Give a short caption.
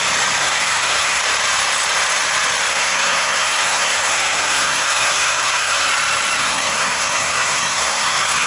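Angle grinder with a cutoff wheel cutting through a steel motor mount on a car frame.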